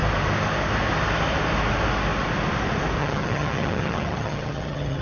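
Steady rushing outdoor background noise, heavy in the low end, with one sharp knock near the end.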